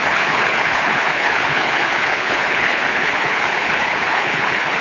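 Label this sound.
applause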